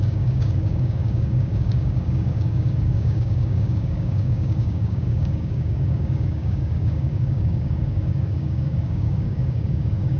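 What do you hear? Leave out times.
Cabin sound of a Boeing 737-800 taking off, heard from a seat over the wing.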